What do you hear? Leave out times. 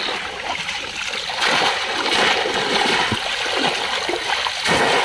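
Shallow floodwater splashing and sloshing in irregular bursts as people wade through it and bring bamboo polo fish traps down into it.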